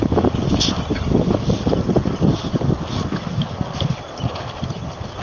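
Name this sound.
wind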